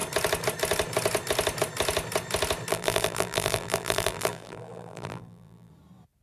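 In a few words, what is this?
machine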